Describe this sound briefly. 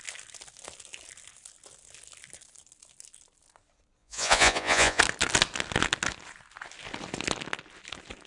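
Dried soap with starch being crushed, a dense crunchy crackling.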